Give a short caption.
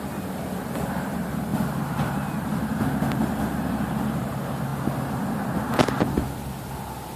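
Radio-controlled model airplane's engine buzzing in flight.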